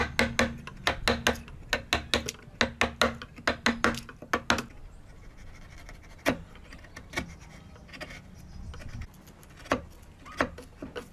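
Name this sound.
hammer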